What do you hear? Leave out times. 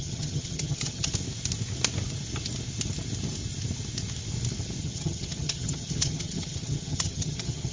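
Wood fire burning in a fireplace: damp firewood hissing steadily, with frequent scattered crackles and pops, a few of them sharper and louder.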